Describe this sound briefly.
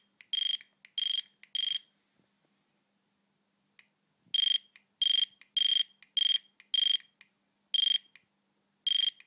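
Datalogic PD9530-DPM handheld barcode scanner giving short, high good-read beeps as it decodes codes on the labels.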